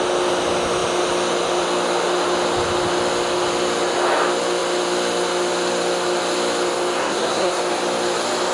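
Electric pressure washer running steadily: the motor and pump hum under the hiss of a high-pressure spray from a 15-degree nozzle blasting a stain off stone.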